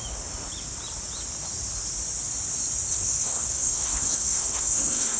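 Insects chirring steadily in the grass as a continuous high-pitched hiss, over a low rumble of wind on the microphone that slowly grows louder.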